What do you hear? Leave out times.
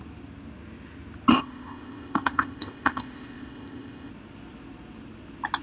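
Scattered, irregular clicks of a computer mouse, about a dozen short sharp clicks in bunches, over near-silent room tone.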